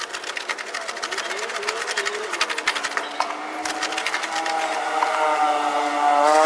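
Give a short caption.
Long-handled brush scrubbing a soapy alloy wheel and tyre in quick, scratchy strokes.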